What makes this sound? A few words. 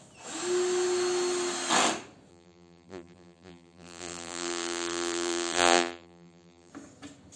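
cordless drill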